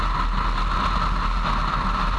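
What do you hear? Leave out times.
Motorcycle riding at road speed, heard from a camera on the bike: a steady rush of engine and wind.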